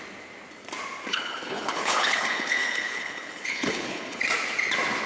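Badminton rally: rackets striking a shuttlecock with sharp, short smacks every second or so, ringing in a large hall, with thuds of players' feet on the court.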